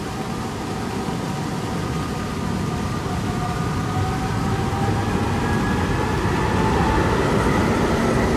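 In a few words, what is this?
tram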